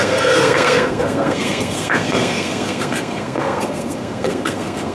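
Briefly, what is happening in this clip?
Paintbrush bristles scrubbing and dabbing paint on a gessoed board and working paint on a paper palette, in faint scratchy strokes.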